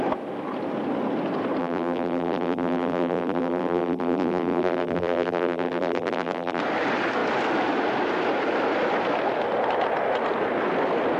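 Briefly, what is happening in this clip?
Steady rumbling noise of ride-on miniature trains running on the track, wheels rolling on the rails.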